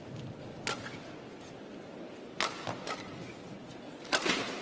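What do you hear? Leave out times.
Badminton rackets striking a shuttlecock in a fast doubles rally: about five sharp cracks spaced irregularly.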